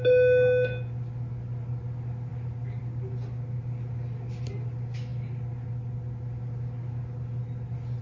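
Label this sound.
chime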